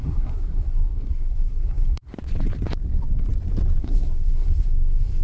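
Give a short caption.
Wind rushing over the microphone of a moving car, over the low rumble of the car travelling a rough dirt road.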